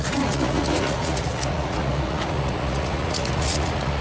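Steady low hum of an idling engine, with light clicks and crinkles of something being handled, thicker near the end.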